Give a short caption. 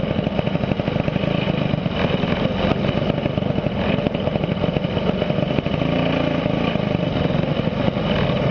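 Racing kart's engine heard from on board, running steadily at low speed with no hard revving.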